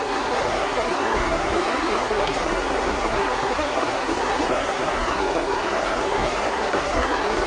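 Steady low hiss of room noise, with faint rustling as a wired terminal is pushed into a small plastic connector housing by hand, and one faint tick about two and a half seconds in.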